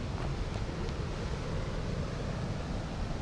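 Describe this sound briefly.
Steady wind blowing across the microphone: an even rushing noise with a heavy low rumble.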